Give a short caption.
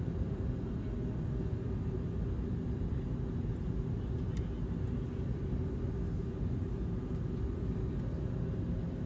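Steady cabin noise of an Airbus A321neo on its descent, heard from a window seat by the wing: a dense, even rumble of airflow and its Pratt & Whitney PW1100G geared turbofan engines.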